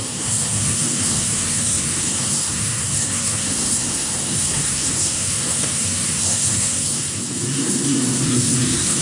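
Gravity-feed paint spray gun hissing steadily as compressed air atomizes the paint, swelling a little now and then, over a low steady hum.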